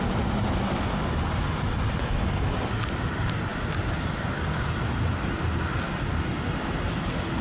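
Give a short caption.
Outdoor city background noise: a steady low rumble with a few faint ticks now and then.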